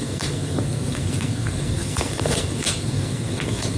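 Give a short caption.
Thin plastic adhesive craft transfer being handled and laid down by fingers.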